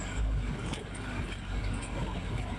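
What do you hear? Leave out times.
Truck engine running, heard from inside the cab as a steady low rumble while the truck crawls along a rough dirt track.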